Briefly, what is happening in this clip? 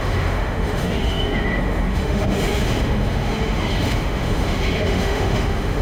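First Capital Connect Class 313 electric multiple unit rolling slowly over pointwork, its wheels squealing in short high tones that come and go, with scattered clicks as the wheels cross rail joints, over a steady rumble.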